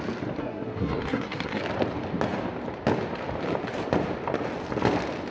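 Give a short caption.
Fireworks going off all over a city: an unbroken stream of overlapping bangs, pops and crackle from rockets and firecrackers, with no single burst standing out above the rest.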